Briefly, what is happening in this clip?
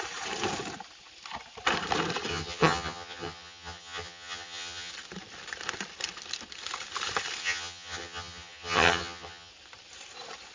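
Fan palm leaves rustling and crackling as they are handled and laid onto a bamboo roof frame for thatching, with a few light knocks.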